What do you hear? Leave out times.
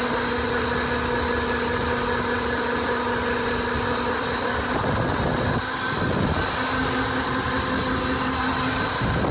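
Cooling tower running: a steady mechanical hum over the rush of water falling into the basin.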